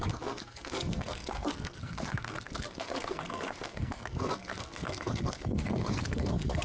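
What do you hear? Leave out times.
Two German shepherd puppies lapping water from a stainless steel bowl: a rapid, irregular run of wet laps and splashes.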